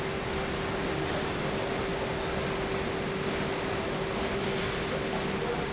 neoscenes: Auckland Intl Airport main terminal